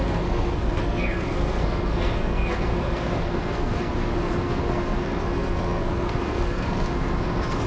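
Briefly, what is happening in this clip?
City street ambience.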